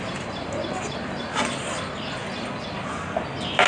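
A quiet room with faint bird chirping, then near the end a sharp double clack as a wooden ruler is set down.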